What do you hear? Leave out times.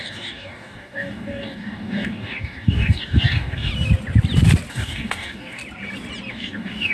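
Birds chirping and calling in many short, rapid notes.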